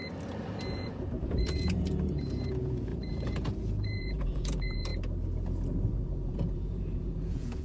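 A car's warning chime beeping about once every 0.8 seconds, seven times, then stopping about five seconds in. Under it, a low rumble of the car's engine and tyres builds over the first two seconds and holds steady.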